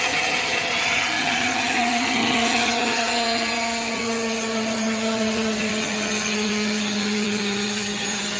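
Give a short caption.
Small homemade steam turbine spinning up on steam from a wood-stove boiler at about 100 psi.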